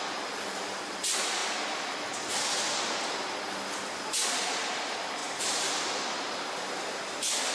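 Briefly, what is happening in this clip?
Pressed-steel transformer radiator production line running.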